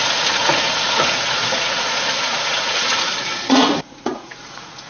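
Pork leg sizzling and frying in its cooked-down sauce in an aluminium pot, with small scrapes and clicks of a spatula turning it; the liquid has reduced so the meat now fries. About three and a half seconds in, the aluminium lid clanks once onto the pot and the sizzling drops to a faint hiss.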